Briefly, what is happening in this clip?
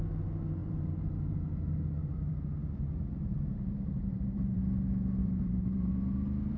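Yamaha MT-10's crossplane inline-four running through an SC-Project SC1 exhaust while riding, its note holding steady.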